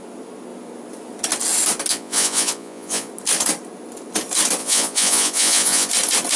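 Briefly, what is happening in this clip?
1956 Smith-Corona Silent Super manual portable typewriter being typed on: quick runs of key strikes in bursts, broken by short pauses.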